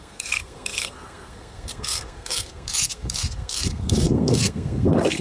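A knife blade being scraped back and forth on a stone to sharpen it: about a dozen short, rasping strokes, roughly two a second, with a brief pause about one and a half seconds in. A low rumble joins the strokes near the end.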